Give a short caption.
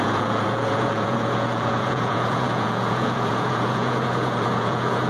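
International Harvester tractor engine running steadily under way, heard from the operator's seat beside its upright exhaust stack.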